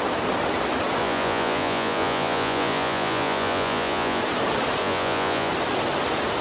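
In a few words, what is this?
ambient noise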